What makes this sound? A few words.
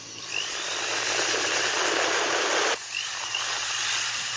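drill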